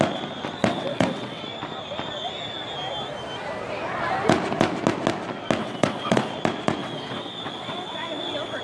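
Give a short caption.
Fireworks going off: sharp bangs over a crowd's chatter. After an abrupt drop in the background, the bangs come one by one.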